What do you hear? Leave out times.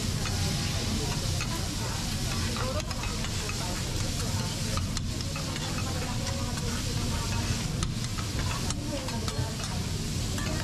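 Food sizzling on a teppanyaki griddle, a steady frying hiss with a few sharp clicks now and then.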